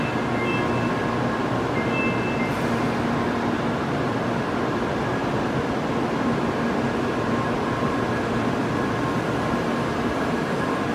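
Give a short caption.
N700-series Shinkansen train pulling out past the platform: a steady running noise with a constant whine.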